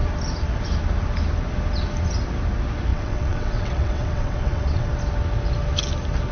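Outdoor background noise: a steady low rumble with a thin steady hum, and scattered faint high chirps and clicks.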